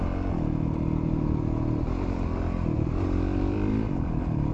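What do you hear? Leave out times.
Honda CRF450R's single-cylinder four-stroke 450 engine running hard under way on a gravel trail, its revs rising and dropping as the throttle is worked.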